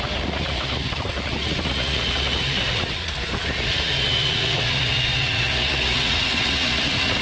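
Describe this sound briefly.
MV Agusta Turismo Veloce Lusso's three-cylinder engine pulling hard, its pitch climbing and dropping again and again as it runs up through the gears, over steady wind rush on the microphone.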